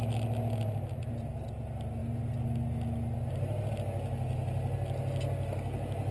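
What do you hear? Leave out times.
1992 Ford F150's V8 engine running as the truck crawls along a rough trail.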